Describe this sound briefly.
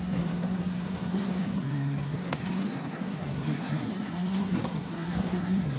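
Off-road 4x4 wading through a river, heard from inside the cab: the engine runs low and steady, its note stepping up and down, under the rush and splash of water against the vehicle, with a couple of faint knocks.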